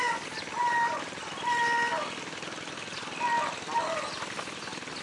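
Chickens calling: about five short pitched clucks and cries, spaced a second or so apart, over a steady outdoor hiss.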